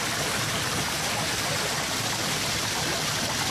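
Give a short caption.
Small garden waterfall splashing steadily into a pond.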